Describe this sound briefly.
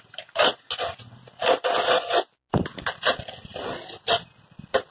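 Fresh banana leaves rustling and crinkling in irregular short bursts as they are handled and torn.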